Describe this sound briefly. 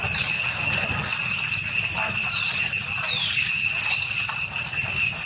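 Insects droning in several high, steady tones.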